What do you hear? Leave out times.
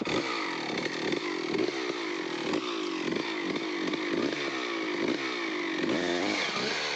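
Dirt bike engine revving up and down over and over as the rider forces it up a steep, rough hill climb.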